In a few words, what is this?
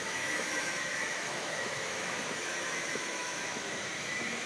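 hiss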